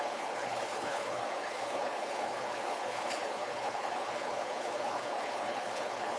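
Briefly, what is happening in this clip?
A fan running steadily with an even rushing whir and a low hum beneath it, with a few faint clicks.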